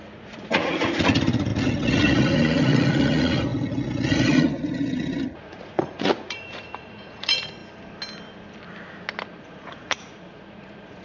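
Electric drill running at speed for about five seconds, starting about half a second in and cutting off suddenly, then a few sharp clicks and knocks.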